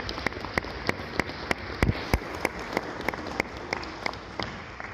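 Audience applauding, with one pair of hands clapping close to the microphone in steady strokes about three times a second. The applause dies away near the end.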